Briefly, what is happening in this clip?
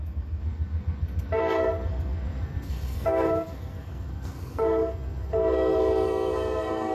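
Norfolk Southern freight locomotive's horn blowing as it passes.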